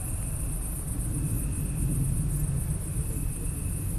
sonopoetic path, Maribor, Slovenia - walking, earings touching microphone wires
summer night in the park
July 2015